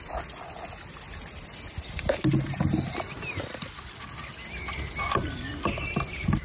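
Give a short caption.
A knife cutting through peeled raw potatoes held in the hand, the chunks dropping into a wooden bowl with a series of knocks and clicks.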